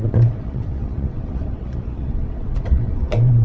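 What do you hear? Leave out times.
Heat-resistant tape being torn off and pressed onto paper.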